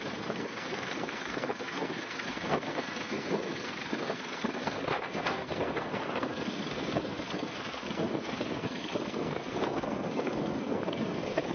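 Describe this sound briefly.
A vehicle engine running steadily, a dense continuous rumble with no clear gunfire.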